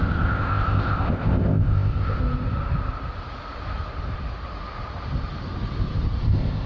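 Boeing 777-200ER's Rolls-Royce Trent 895 turbofans running at low taxi thrust: a steady whine that eases slightly lower in pitch over a deep rumble.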